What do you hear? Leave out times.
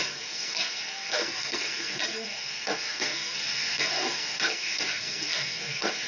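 Chicken pieces sizzling in a steel wok as they are stir-fried, with a metal spatula knocking and scraping against the pan about a dozen times.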